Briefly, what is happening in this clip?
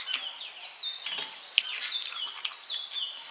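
Small birds chirping over and over in short falling notes, over close eating sounds: sharp clicks and smacks of fingers working rice on steel plates, and chewing.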